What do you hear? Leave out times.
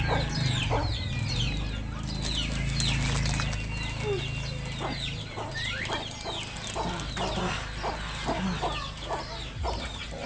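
Chickens clucking in the background in runs of short repeated clucks, with short high chirps scattered throughout.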